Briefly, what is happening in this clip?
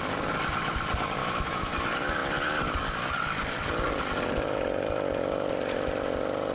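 Motorized bicycle's small gas engine running under way, its note changing now and then as the throttle is worked.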